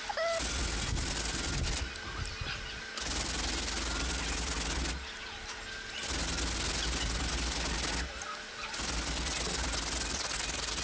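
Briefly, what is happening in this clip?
Yanagiba sashimi knife being sharpened by hand on wet whetstones: quick back-and-forth strokes of steel rubbing on stone. The strokes come in runs broken by short pauses.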